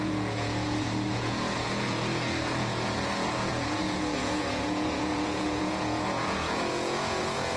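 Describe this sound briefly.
Engine of a square-body Chevrolet pulling pickup under full load, dragging a weight-transfer sled.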